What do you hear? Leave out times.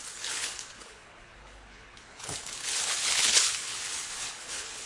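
A stack of baseball cards being handled and flipped through by hand.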